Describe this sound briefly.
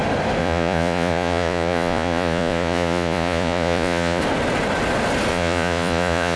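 Empty covered hopper cars of a long grain train rolling steadily past, their steel wheels running along the rails in a loud, even noise.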